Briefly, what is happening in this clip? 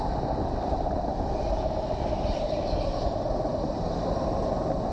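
Go-kart engine running under load, heard from the driver's seat, its pitch rising and falling with the throttle through the corners.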